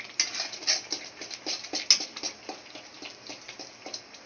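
Metal spatula stirring and scraping thick masala paste frying in oil in a kadai. It gives irregular scrapes and taps, a couple a second, which grow softer near the end. The masala is at the stage where the oil has begun to separate.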